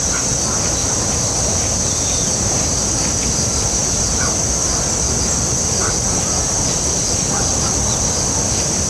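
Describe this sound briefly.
Steady, high-pitched chorus of autumn crickets.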